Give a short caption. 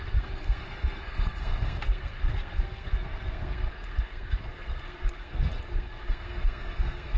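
Mountain bike ridden fast over rough trail: a steady rumble of tyres and wind with frequent knocks and rattles from the bike over bumps.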